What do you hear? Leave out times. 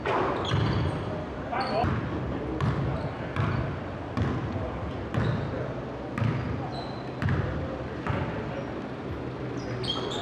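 Basketball dribbled and bouncing on a hardwood gym floor, a run of sharp thuds at irregular intervals, with players' voices calling out, echoing in a large gym.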